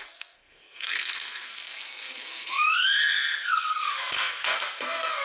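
A child's high squeal that rises and falls over a rushing hiss, then two sharp knocks in quick succession, like toy cars crashing on a hardwood floor.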